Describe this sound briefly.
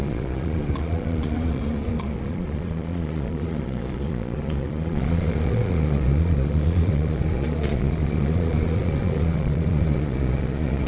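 Steady low rumble of a moving road vehicle heard from inside its cabin.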